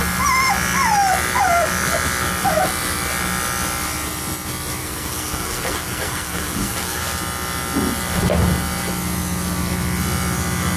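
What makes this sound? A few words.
pet clipper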